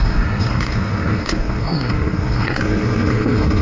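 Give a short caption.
Street traffic.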